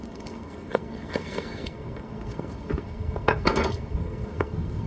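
Kitchen knife slicing through a rack of smoked beef ribs on a wooden cutting board: faint cutting sounds and a few light clicks and knocks of the knife against the board, the loudest about three and a half seconds in.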